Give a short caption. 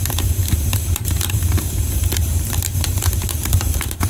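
A steady low hum with constant fine crackling clicks.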